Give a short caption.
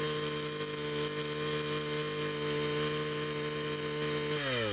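Echo 260 (Kioritz) 26 cc, 34 mm-bore two-stroke brush cutter engine running off load.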